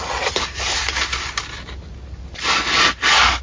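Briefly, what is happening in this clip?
Close-up handling sounds of unboxing stationery: cardboard and paper packaging rustling and scraping in irregular bursts, with sharp clicks and taps as wood-mounted rubber stamps and small ink-pad tins are picked up and set down.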